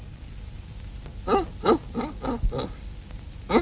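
A voice making a quick run of five short sounds, each dropping in pitch, starting about one and a half seconds in, then one more near the end; the first part is near silent.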